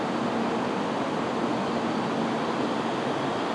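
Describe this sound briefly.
Kyushu Shinkansen 800 series train pulling out of the station.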